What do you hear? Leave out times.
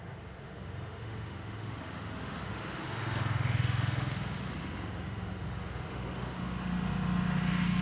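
Motor vehicles passing.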